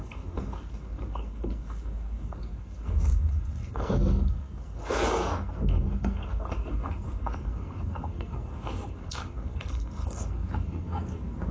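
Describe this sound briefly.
Close-miked chewing and wet mouth sounds of a person eating rice mixed with lentil dal by hand, with a few louder smacks scattered through.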